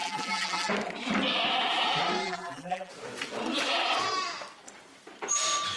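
Angora goats bleating: three long, wavering calls one after another. A sharp metallic clank near the end.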